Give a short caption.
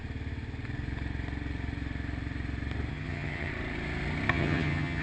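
ATV engine running as the quad is ridden over a rough trail, its pitch rising and falling with the throttle. Two sharp knocks come late on.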